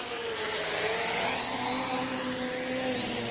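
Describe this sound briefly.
Electric multirotor copter's motors and propellers humming, the pitch wavering and dipping as it flies.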